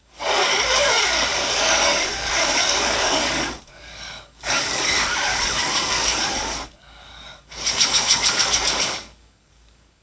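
A person blowing hard on a metal fidget spinner held against the lips, in three long breaths with short pauses between them; the last breath flutters rapidly.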